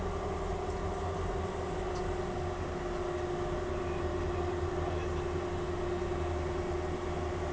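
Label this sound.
diesel engine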